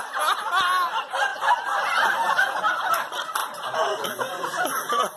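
Several people talking over one another and laughing.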